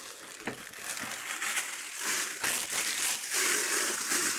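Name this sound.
plastic bag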